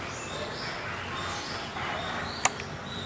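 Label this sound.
birds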